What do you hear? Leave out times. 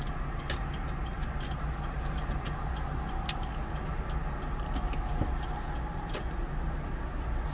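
Car interior driving noise at expressway speed: a steady low engine and road hum under tyre rumble.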